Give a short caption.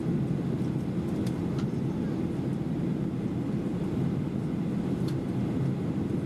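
Steady low drone of a Boeing 737-800 in flight, engine and airflow noise heard from a window seat inside the cabin.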